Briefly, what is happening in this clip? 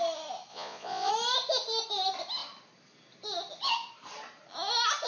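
A baby laughing in repeated high-pitched peals, with brief pauses between.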